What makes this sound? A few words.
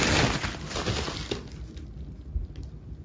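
bubble wrap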